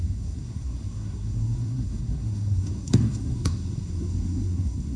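A steady low rumble, with a few light clicks from a small Phillips screwdriver working the screws out of a laptop hard drive's metal mounting bracket; the loudest click comes about two and a half seconds in.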